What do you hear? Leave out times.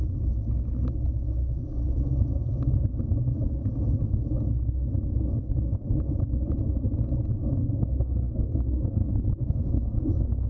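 Steady low rumble of wind buffeting a moving action camera's microphone, mixed with the ride over a leaf-covered trail, with many small knocks and rattles throughout.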